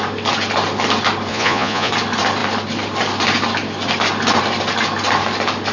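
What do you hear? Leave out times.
Battery-powered Cat's Meow cat toy running: a steady motor hum under a continuous clatter of small clicks and rustles as the wand spins the mouse tail around under the nylon cover.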